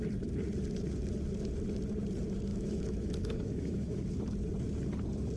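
Loud, steady wind buffeting the microphone while moving along a gravel trail at about 14 mph, mixed with the low rumble of tyres on gravel and a few faint clicks.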